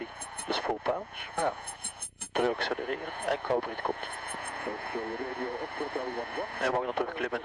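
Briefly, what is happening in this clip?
Voices talking over the headset intercom of a light aircraft in flight, with steady engine and cabin noise running underneath.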